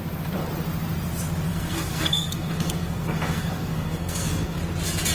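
Street noise carried by a steady low engine hum from a nearby motor vehicle. A few light clicks and a short high squeak come about two seconds in.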